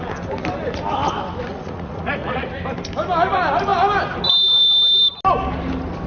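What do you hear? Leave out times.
Players' voices calling and shouting during a seven-a-side football match, with the thud of the ball being kicked on the hard pitch now and then.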